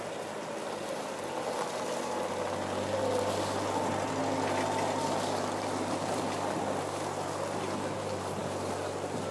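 Scammell Scarab three-wheeled tractor unit's engine running steadily as it manoeuvres, a low hum that grows stronger about two seconds in and drops away near the end.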